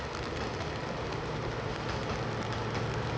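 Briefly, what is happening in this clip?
Steady rain hiss with the low drone of a diesel train engine.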